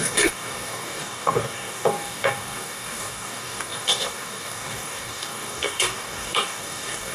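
Scattered sharp metallic clicks and clinks of steel tools and engine parts, as a hub is fitted onto a small diesel engine's cast flywheel and its bolts are worked with a spanner. A couple of the clinks ring briefly, and the sharpest comes near the end.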